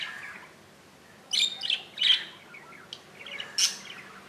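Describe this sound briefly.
Budgerigars chirping and squawking: short, sharp calls that come in irregular clusters.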